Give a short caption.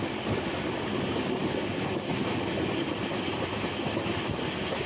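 Passenger express train running at speed, heard from an open coach doorway: a steady rumble and rush of the wheels on the track.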